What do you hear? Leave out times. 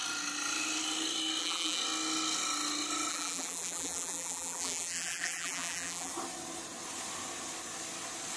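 Gouge cutting the inside of a wooden bowl spinning on a Record Power Coronet Herald wood lathe: a loud rough scraping hiss over a faint steady motor hum, broken by several short gaps.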